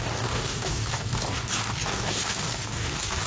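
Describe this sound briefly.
Hands crumbling wet sand-cement chunks into a bowl of water: a dense, irregular gritty crackling, with splashing and trickling as the crumbs and grit fall into the water.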